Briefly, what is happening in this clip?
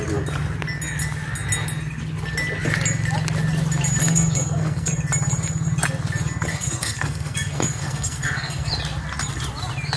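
Cattle walking on a dry dirt yard: scattered, irregular hoof steps and scuffs over a steady low rumble.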